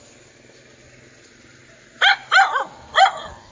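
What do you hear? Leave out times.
A dog barking.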